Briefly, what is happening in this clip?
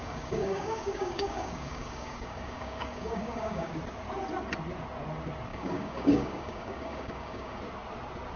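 Metal engine parts clicking and knocking as crankshaft main bearing caps and their bolts are set into an aluminium engine block.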